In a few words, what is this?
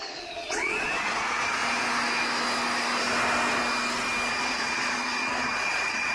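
air blower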